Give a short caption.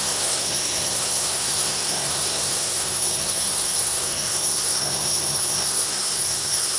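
Single-engine propeller plane's engine and propeller droning inside the cabin on a landing, with a steady rush of airflow noise.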